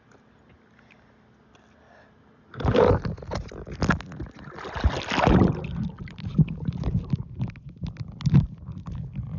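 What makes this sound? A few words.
water splashing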